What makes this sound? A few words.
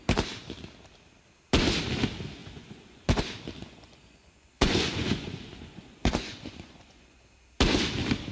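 fireworks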